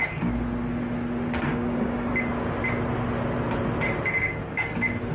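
Microwave oven running with a steady hum while heating a cup of plastisol for soft-plastic baits; the hum starts about half a second in and breaks off briefly around four seconds in. A few faint short high beeps and a couple of light clicks sound over it.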